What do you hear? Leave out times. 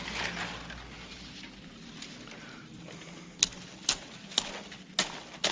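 A blade chopping at a green palmetto stalk: rustling and one loud crack early on.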